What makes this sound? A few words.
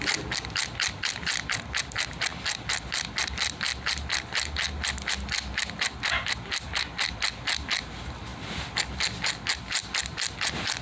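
kibble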